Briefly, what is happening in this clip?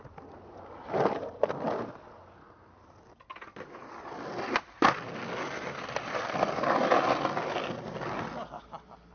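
Skateboard wheels rolling on concrete, the rolling noise swelling and fading several times as runs come and go. Sharp clacks of the board hitting the ground or an obstacle come several times.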